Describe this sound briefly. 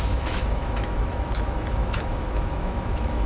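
A man chewing a mouthful of chicken Big Mac with a crispy breaded patty: irregular small crunches and clicks.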